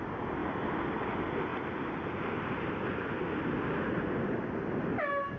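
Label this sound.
wind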